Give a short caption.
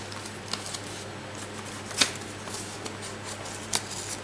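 A sheet of white paper being folded and creased by hand.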